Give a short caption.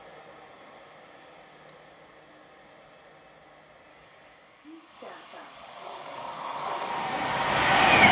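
A freight train of box wagons running away into the distance.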